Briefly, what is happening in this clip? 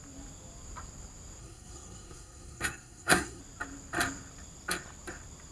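Steady high-pitched insect buzz from crickets or cicadas.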